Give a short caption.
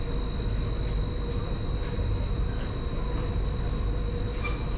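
Palm Jumeirah monorail running, heard from inside the car: a steady low rumble with a steady high whine over it and a couple of faint clicks.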